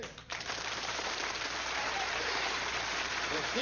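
Audience applauding: the clapping comes in within the first half second and then holds steady and loud.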